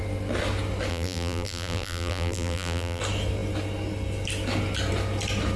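Fingers mixing and squishing water-soaked rice (pakhala) against a steel plate, with scattered short wet clicks and mouth smacks of eating, over a steady low hum.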